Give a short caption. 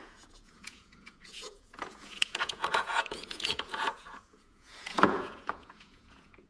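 Hands handling wires and small metal terminals in an ATV's accessory bay: scattered clicks, light knocks and bursts of rubbing against plastic parts.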